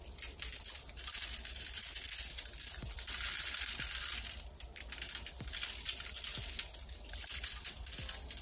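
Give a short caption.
Dry seasoning shaken from a shaker over raw chicken kabobs on a sheet pan.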